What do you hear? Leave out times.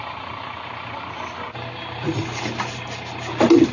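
Light handling knocks over a faint steady low hum.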